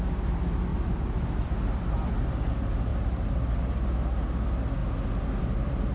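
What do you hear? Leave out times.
Steady low rumble of ship engines, a constant drone that holds the same pitch throughout.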